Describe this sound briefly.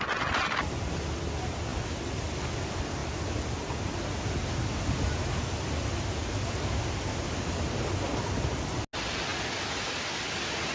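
Typhoon-strength wind and driving rain: a steady heavy rush with the wind buffeting the microphone.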